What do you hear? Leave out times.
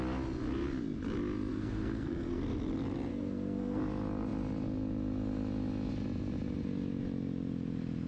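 Honda Tornado single-cylinder engine, built out to 420 cc, running hard under load while riding.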